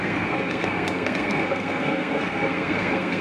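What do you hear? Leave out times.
Electric stand mixer running steadily, its wire whisk beating egg whites and protein powder in a stainless steel bowl into a stiff meringue-like foam.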